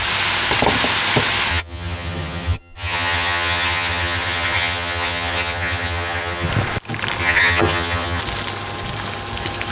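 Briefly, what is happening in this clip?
Diced kohlrabi frying in melted butter in a pan, with a wooden spoon tapping and scraping as it is stirred.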